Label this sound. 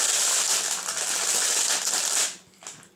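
biscuit wrapper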